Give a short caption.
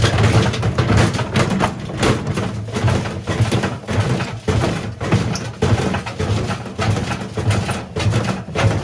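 Whirlpool front-loading washing machine running with a large stone in its drum.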